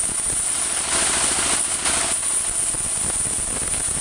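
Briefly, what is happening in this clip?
Portable band sawmill running: its stationary engine chugging steadily under a high, steady whine from the band saw as the blade cuts through a saman (rain tree) log.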